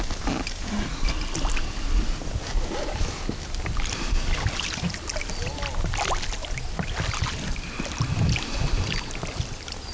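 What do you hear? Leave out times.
Small boat being rowed.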